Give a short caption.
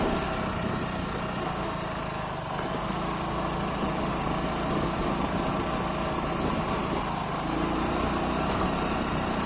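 A small vehicle's engine running steadily while travelling along a dirt road, its note shifting a few times with speed.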